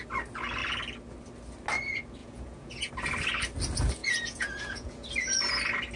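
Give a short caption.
Small cage birds (finches and canaries) calling in an aviary.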